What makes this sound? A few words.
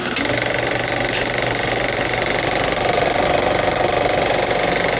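motor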